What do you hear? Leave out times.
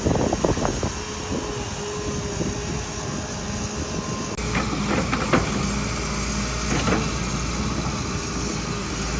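Excavator's diesel engine running steadily.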